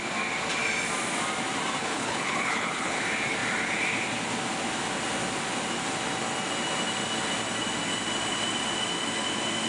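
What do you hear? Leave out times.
Kawasaki M9 electric multiple-unit train pulling out and gathering speed, its traction motors whining in several tones that rise slowly as it accelerates, over the steady running noise of the cars.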